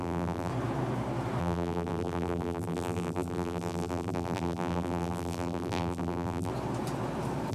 Valkenswaard, Nederland - Busdrive to Eindhoven
In a articulated bus from Valkenswaard to Eindhoven
Valkenswaard, The Netherlands, 28 February, 18:00